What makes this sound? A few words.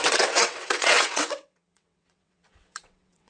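balloon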